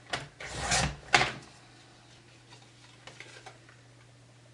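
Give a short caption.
Paper crafting on a desk.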